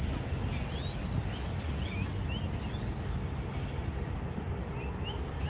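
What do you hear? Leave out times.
Many birds chirping and calling in short, quick, curving notes, scattered throughout, over a steady low rumble.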